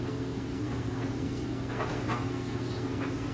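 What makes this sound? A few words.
toilet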